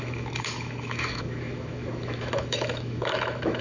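Liquid poured from a carton into a glass, then the drink stirred with several clinks against the glass near the end.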